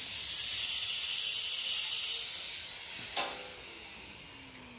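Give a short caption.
Construction-site sounds.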